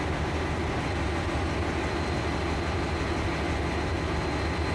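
Steady drone of a ship's engine-room machinery running: a low hum under an even hiss, with a faint high whine held throughout.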